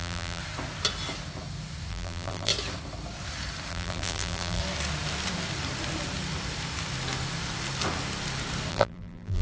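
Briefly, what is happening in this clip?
Sliced shallots and garlic, and later mung bean microgreens, sizzling in hot oil in a wok while a spatula stirs them. The sizzle cuts abruptly between louder and quieter stretches several times, with a few light scrapes of the spatula on the pan.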